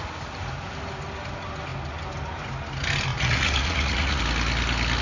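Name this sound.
boat engine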